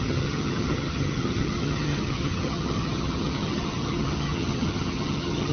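Steady rushing of a waterfall pouring into a plunge pool: a dense, even noise, heaviest low down, that does not let up.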